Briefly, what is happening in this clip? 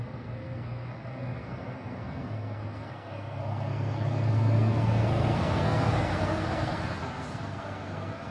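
A bus's diesel engine running as it passes close by.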